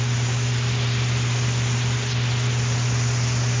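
Steady hiss with a constant low hum: the background noise of a B-52 bomber crew's in-flight cockpit recording, aircraft and recorder noise with no voices.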